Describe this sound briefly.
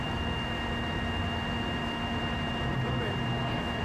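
Tilt-tray tow truck's hydraulic winch running as it draws a sedan up the tilted tray: a steady whining hum with several held tones.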